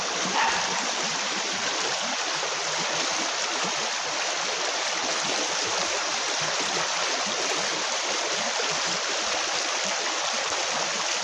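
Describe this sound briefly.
Shallow river running over a rocky bed: a steady rush of water.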